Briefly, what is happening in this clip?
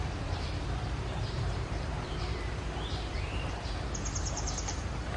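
Open-air ambience.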